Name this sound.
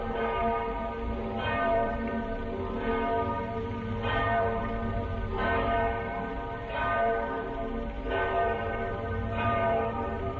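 church bell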